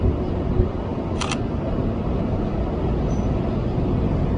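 Sony A7R III camera shutter firing once, a quick double click about a second in, over steady low traffic noise.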